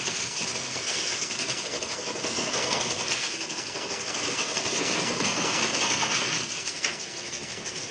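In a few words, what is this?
ice crusher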